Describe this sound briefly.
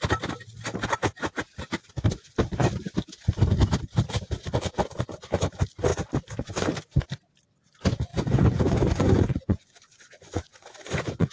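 Old bitumen roofing felt being scraped and torn off a sheet-metal roof by hand with a scraper: quick irregular scratching, crackling and tearing, with a couple of short pauses.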